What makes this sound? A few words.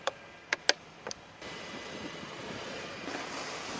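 crushing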